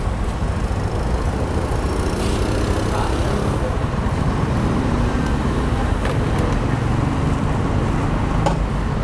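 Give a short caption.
Riding noise from a Honda Genio scooter: its small single-cylinder engine running under steady wind on the handlebar-mounted camera, with street traffic around.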